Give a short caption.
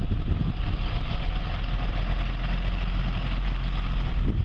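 International 4700 box truck's diesel engine running as the truck drives slowly past at close range.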